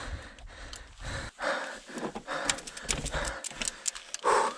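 Heavy panting breaths of a man pushing a loaded e-bike up a steep rock gully, with sharp clicks and knocks of the bike on rock between breaths. A louder breath comes near the end.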